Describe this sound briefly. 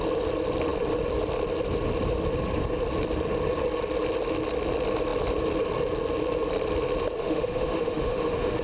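Steady wind rush and rolling road noise on a moving GoPro's microphone, with a constant low hum underneath.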